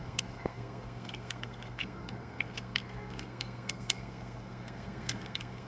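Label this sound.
clicks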